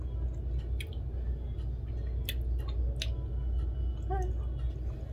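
Low steady room hum with a few faint, scattered clicks, such as a phone being handled, and a brief voiced murmur from a woman about four seconds in.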